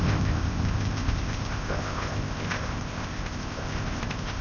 Chem. la Tessonnière den Bas, La Motte-Servolex, France - ORAGE LA TESSONNIERE STORM THUNDER
Thunder and rain on late afternoon in la Tessonnière d'en bas, in la Motte Servolex. The town where I grew up.
Auvergne-Rhône-Alpes, France métropolitaine, France, 12 August 2021, 18:04